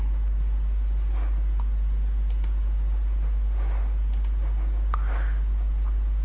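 A few faint computer mouse clicks over a steady low electrical hum.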